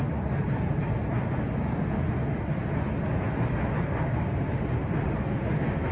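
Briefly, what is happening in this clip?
MBTA Red Line subway car running at speed through a tunnel, heard from inside the car: a steady, loud rumble of wheels on rail.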